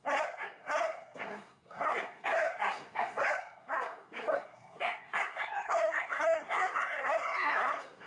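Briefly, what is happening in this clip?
Huskies barking and making high, wavering calls in an excited greeting.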